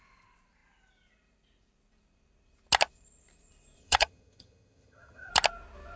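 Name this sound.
ruler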